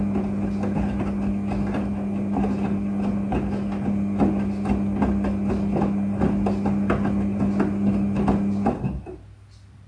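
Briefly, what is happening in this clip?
Front-loading washing machine tumbling jeans in soapy water during the wash: a steady motor hum with sloshing water and soft knocks of the wet load against the drum.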